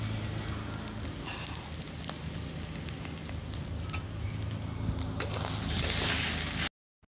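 Wood fire crackling in a clay stove under a kadai of boiled potatoes being stirred, with scattered sharp clicks and light scraping over a steady low rumble. The sound drops out abruptly for under a second near the end.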